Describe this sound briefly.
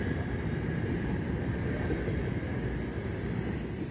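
Covered hopper cars of a grain train rolling past at close range: a steady rumble of wheels on rail, with high-pitched wheel squeal coming and going.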